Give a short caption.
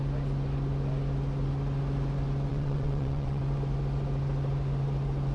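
Robinson R44 helicopter's six-cylinder Lycoming piston engine and rotors running steadily, heard from inside the cabin as a loud, even hum while the helicopter hover-taxis near the ground.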